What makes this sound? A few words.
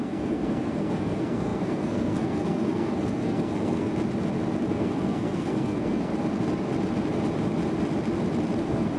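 jet airliner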